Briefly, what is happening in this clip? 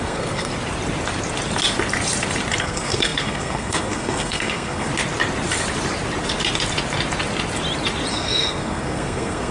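A white domestic duck nibbling and preening with its bill.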